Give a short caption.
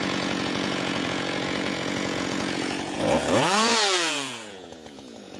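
Husqvarna 560 XP two-stroke chainsaw idling.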